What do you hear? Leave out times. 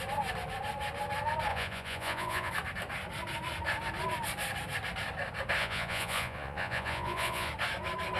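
North wind whistling through the gap around a door: a wavering whistle that slides up and down in pitch over a rough rushing of gusts.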